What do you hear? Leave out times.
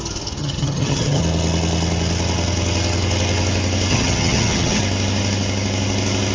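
Heavy truck's diesel engine running under load as the rig drives, heard close from the back of the trailer with road and wind noise.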